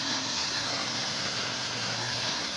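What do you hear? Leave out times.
Petrol backpack blower running slowly.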